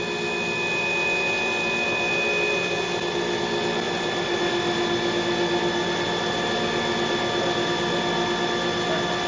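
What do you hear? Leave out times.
EagleTec EA-TL1530B CNC wood lathe hollowing the inside of a spinning wood blank with a boring tool.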